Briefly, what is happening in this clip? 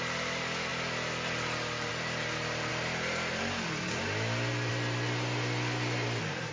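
Power ice auger drilling down through the ice, its motor running steadily under load.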